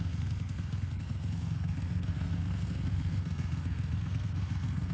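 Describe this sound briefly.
Single-cylinder engine of a 1999 Honda Titan motorcycle, a Titan 150 engine stroked out to 273 cc, running steadily at a constant engine speed through an aftermarket KS Racing exhaust muffler.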